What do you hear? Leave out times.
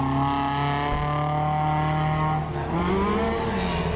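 A car engine accelerating hard.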